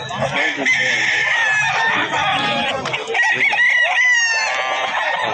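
Gamecocks crowing, the loudest crow about three seconds in, over a murmur of voices.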